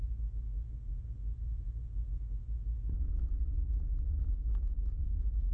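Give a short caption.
Jeep Wrangler's engine idling steadily while parked.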